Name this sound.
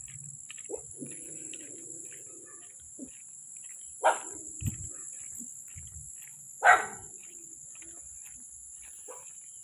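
dog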